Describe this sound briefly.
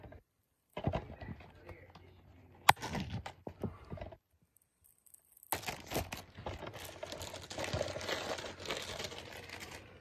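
Plastic shrink-wrap being torn and peeled off a DVD case, crinkling in irregular stretches broken by two short silent gaps.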